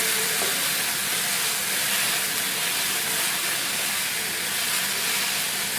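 Chopped onions, tomatoes, capsicum and cashews sizzling steadily in oil in a non-stick frying pan while being stirred with a spatula, an even frying hiss.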